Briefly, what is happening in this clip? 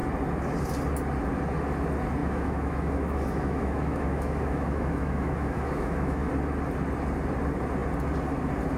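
Steady cabin noise of an Airbus A320 in flight: an even, low rumble of engines and rushing air.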